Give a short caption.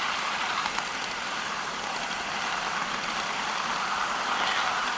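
Ride-on live-steam miniature locomotive and its train rolling steadily along the track, a continuous running noise of wheels on rail and machinery with a light rattle.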